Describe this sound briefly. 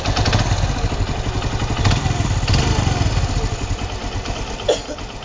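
TVS Metro Plus motorcycle's single-cylinder four-stroke engine running just after starting, its timing chain auto-tensioner freshly adjusted to take up a stretched, noisy timing chain.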